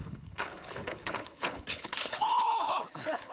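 A unicycle rolling across wooden pallets with a rapid run of knocks and clatters, then a long, wavering yell as the rider crashes onto a wooden sawhorse.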